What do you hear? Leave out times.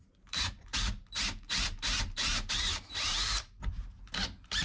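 Cordless drill pre-drilling bolt holes through a metal hinge into a wooden bunk board. It runs in about twenty short trigger bursts.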